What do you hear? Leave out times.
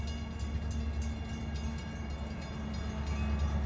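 Metra MP36PH-3S locomotive 411 sounding its Nathan Airchime P5 horn in several long blasts with short breaks as the commuter train approaches, getting louder.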